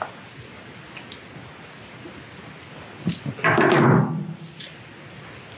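A few light clicks from a hand-held cable tie tensioning gun being handled and adjusted, then a loud clatter about three and a half seconds in as the metal-and-plastic tool is set down on a table, followed by a few small clicks.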